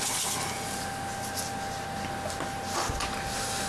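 Plastic containers being handled on a table: a few light clicks and a soft knock about three seconds in, over a steady background hiss with a faint high hum.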